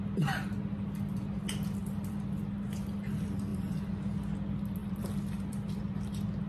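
Mukbang eating sounds: wet chewing and mouth noises from people eating fried chicken and rice, with scattered faint clicks. A short vocal sound with a falling pitch comes about half a second in and is the loudest thing. A steady low hum runs underneath.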